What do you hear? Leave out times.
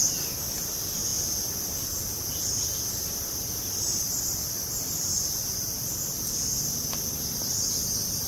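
Hill-forest ambience: a steady high insect chorus.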